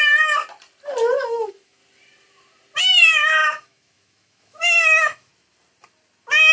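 A wet white cat meowing loudly and repeatedly, five drawn-out meows rising and falling in pitch, the second one lower. The cat is protesting being held and soaped during a bath.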